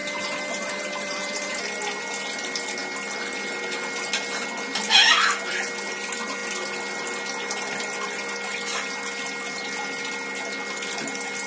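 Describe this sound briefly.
Homemade egg incubator running: a steady hum of several tones over a hiss.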